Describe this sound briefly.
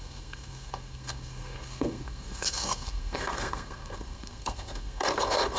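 Handling noises as balsa-wood wings are fitted into the slots of a model rocket's body tube on a cutting mat: scattered scrapes, rustles and small taps. The loudest cluster.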